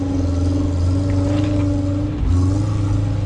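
A 4x4 engine running at steady, raised revs as the vehicle tries to climb forward over slippery rocks, with a brief drop in revs about two seconds in.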